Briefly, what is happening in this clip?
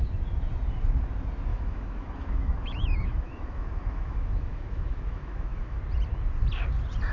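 Birds chirping.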